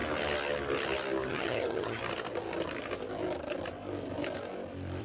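Two Beyblade Burst spinning tops, Union Achilles and Zwei Longinus, whirring and scraping on the floor of a plastic BeyStadium, with a few sharp clicks as they make contact. The whir falls slowly in pitch and fades as the tops lose speed.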